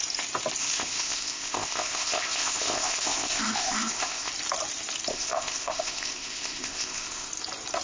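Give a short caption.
Sliced onions dropping into hot oil in a frying pan and sizzling, stirred with a spatula that clicks and scrapes against the pan.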